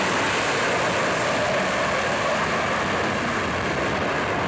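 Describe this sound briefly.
F-35B's jet engine and lift fan running as the jet hovers for a vertical landing.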